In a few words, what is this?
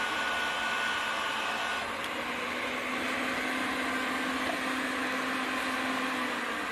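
pipe threading machine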